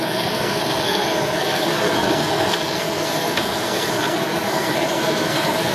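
Oil sizzling steadily in a hot steel wok, with egg frying in it and a metal ladle working the pan.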